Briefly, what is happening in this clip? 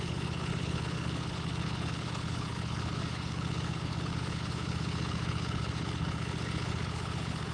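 Riding lawn mower engine running at a steady speed while the mower drags a shrub out of the ground by its roots.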